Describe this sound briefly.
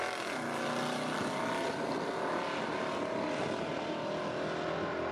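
A 1970 AMC Javelin and a 1980 AMC AMX launching side by side at full throttle and accelerating down a drag strip.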